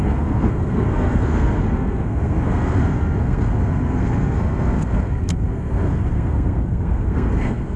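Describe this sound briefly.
Wind buffeting the microphone.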